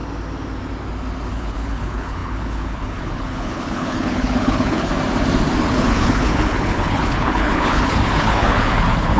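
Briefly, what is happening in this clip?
Road traffic.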